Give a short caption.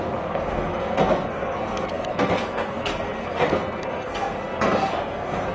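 KiHa 261 series diesel express train running at speed, heard from inside its lead car: a steady running rumble and engine drone.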